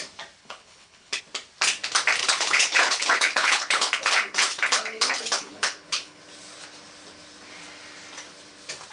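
A small audience applauding for about four seconds, starting about one and a half seconds in, with a few scattered claps before and after.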